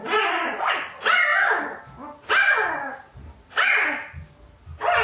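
A dog calling out: five loud yelping cries about a second and a quarter apart, each falling in pitch.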